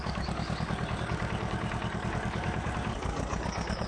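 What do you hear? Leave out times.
Tractor diesel engine chugging at a steady, fast, even rhythm, the sound of a tractor driving along.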